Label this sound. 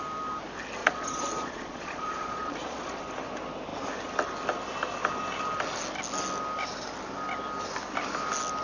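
reversing alarm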